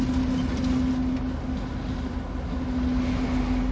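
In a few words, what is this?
truck engine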